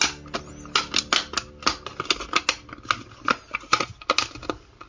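Quick, irregular clicks and light taps of small tools and parts being handled during work on a cassette Walkman, several a second.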